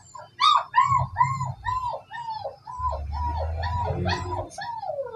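A puppy whimpering in a string of short high whines, about two a second, each rising and falling in pitch. The last whine is longer and slides steadily down.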